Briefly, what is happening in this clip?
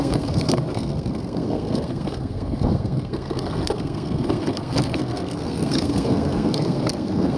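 Mountain bike riding over a dirt and rock trail: tyre rumble mixed with wind noise on the microphone, and frequent sharp clicks and rattles as the bike goes over rough ground.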